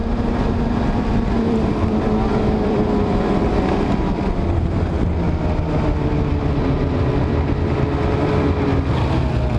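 Snowmobile engine running under way. The engine note sinks gradually and drops lower again about nine seconds in, over a steady rush of noise.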